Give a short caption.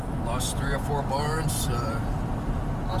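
Steady low road and engine rumble inside a moving vehicle's cab.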